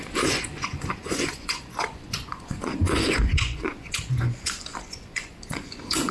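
A person eating rice noodles with chopsticks: a run of short, irregular slurps and chewing sounds, eaten 'hulu hulu' (slurp, slurp) straight from the bowl.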